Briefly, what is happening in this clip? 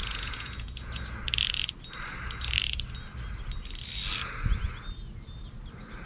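Fishing reel giving line in three short clicking bursts as a fish runs off with the bait before the hookset. Birds chirp faintly.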